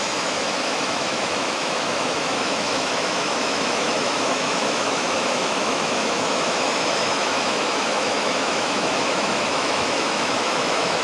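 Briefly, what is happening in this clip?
Li Ji 'Big Peacock' ground fountain firework hissing steadily as it sprays sparks.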